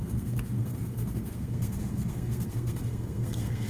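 Green colored pencil scratching across lined notebook paper as a phrase is handwritten, a soft continuous scratching over a low steady hum.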